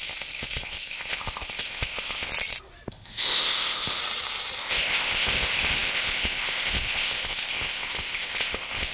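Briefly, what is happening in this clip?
Oil poured into a hot iron wok over a wood fire, sizzling loudly.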